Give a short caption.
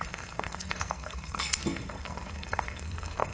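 Beaten eggs frying in hot oil in a non-stick pan: a steady sizzle with scattered small pops.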